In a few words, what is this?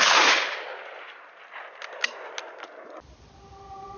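gunshot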